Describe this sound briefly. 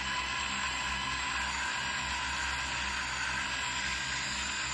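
Minolta Vectis 300 APS compact camera's film-transport motor whirring steadily as it draws in the newly loaded APS film cartridge.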